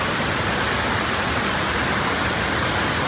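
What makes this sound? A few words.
rushing noise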